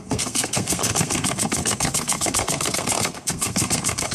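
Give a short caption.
Ratchet wrench clicking as it spins the strut top-mount nuts down, in a long fast run of even clicks.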